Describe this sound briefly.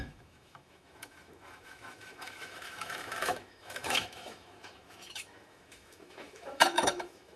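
A thin metal scraper is worked under the base of a finished PLA 3D print, scraping and clicking against the print bed in short, scattered strokes.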